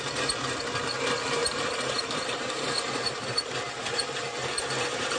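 Hand-crank meat grinder driven by a cordless drill through a bicycle sprocket and chain, running steadily. There is a steady motor hum, the chain and gears rattle, and light clicks repeat at an even pace.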